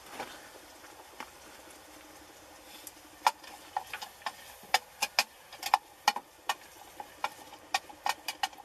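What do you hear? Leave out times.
Food cooking in a small metal pot.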